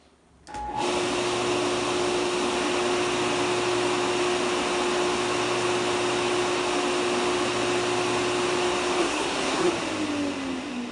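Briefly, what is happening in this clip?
Small electric water pump motor switched on by its float switches: a single click.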